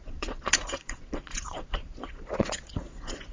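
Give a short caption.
Close-miked eating sounds: chewing and biting grilled squid, with many quick, irregular mouth clicks and smacks.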